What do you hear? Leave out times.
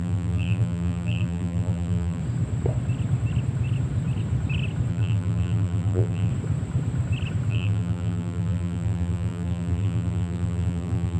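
Outdoor marsh ambience: a steady low rumble under a continuous high-pitched insect drone, with short high chirps coming in scattered little runs.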